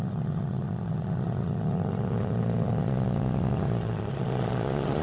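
Scania truck with an open straight-pipe exhaust, its engine running steadily at motorway cruising speed, heard from inside the cab as an even low drone.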